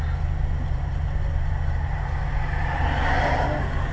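Steady low rumble of a car idling at a standstill, heard from inside the cabin, with another car passing close by about three seconds in.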